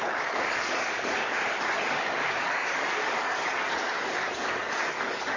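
Audience applauding, loud and dense, breaking out suddenly at the end of a spoken talk and dying down near the end.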